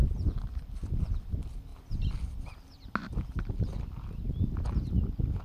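Footsteps of someone walking with a handheld camera, a string of irregular knocks over a fluctuating low rumble of wind on the microphone, with a few short high chirps.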